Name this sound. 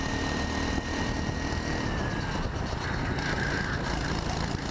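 go-kart engine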